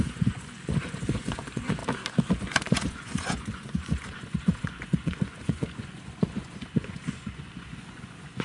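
Hoofbeats of a bay horse cantering on grass turf: a quick run of low, dull thuds, several a second.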